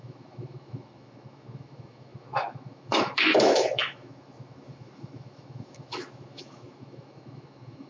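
A snooker cue tip strikes the cue ball with a sharp click. About half a second later comes a louder cluster of ball-on-ball knocks as the white hits a red and the red drops into the corner pocket. A couple of fainter clicks follow later as the white runs back up the table off the cushion.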